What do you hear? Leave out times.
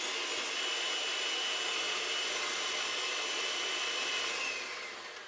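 Electric hand mixer with twin beaters running at a steady whine while beating butter into a whisked egg-and-sugar batter.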